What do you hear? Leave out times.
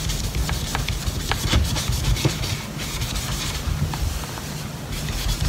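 Magic eraser damp with rubbing alcohol scrubbed back and forth over a painted cabinet door: a faint, uneven rubbing.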